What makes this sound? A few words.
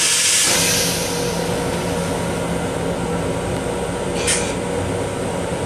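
hand dryer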